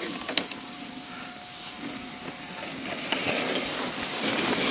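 Sled sliding and scraping over packed snow: a rough, gritty noise that grows louder toward the end, with a few clicks and knocks about half a second in.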